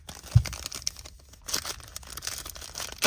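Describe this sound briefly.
A baseball card pack's wrapper being torn open and crinkled by hand.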